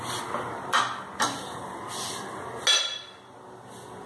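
A spatula knocks against a frying pan with a paratha in it, a sharp knock about a second in and a smaller one just after. Near the three-second mark it is set down on a plate with a sharp, ringing clink.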